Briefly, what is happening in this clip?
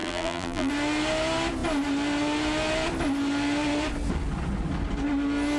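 Rally car engine accelerating hard up through the gears in two runs, each a rising pitch broken by a sharp drop at every shift, four or five shifts per run.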